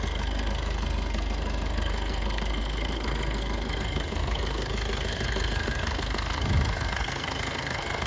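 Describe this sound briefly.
Maruti Suzuki Swift Dzire VDi's 1.3-litre DDiS four-cylinder turbo-diesel engine idling, heard with the bonnet open.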